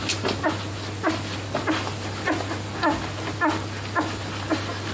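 Newborn vizsla puppies squeaking while nursing: short, high cries that fall in pitch, one or two a second, over a steady low hum.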